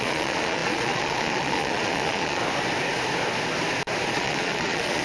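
Light rail train running at speed, heard from inside the car as a steady rushing noise, which drops out for an instant about three and a half seconds in.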